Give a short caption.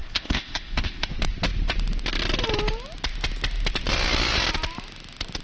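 Sperm whale clicks recorded underwater: a rapid, irregular train of sharp clicks.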